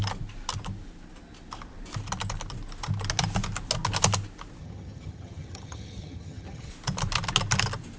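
Typing on a computer keyboard in several short bursts of rapid keystrokes with pauses between, as an email address and then a password are entered.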